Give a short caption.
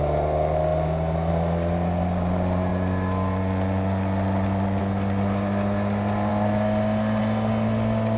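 Benelli TRK 502's parallel-twin engine and exhaust running under way at road speed.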